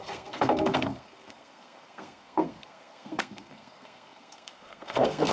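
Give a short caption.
Heavy sawn wooden beams being shifted on a timber pile, knocking and clattering against each other in a run of hollow wooden knocks.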